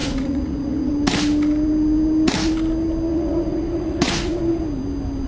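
Rifle shots fired in quick succession, four in all, about a second to two seconds apart, over a steady hum that slowly rises in pitch.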